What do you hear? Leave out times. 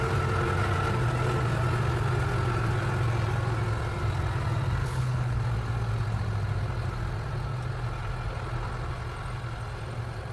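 Truck engine running under way, heard from inside the cab.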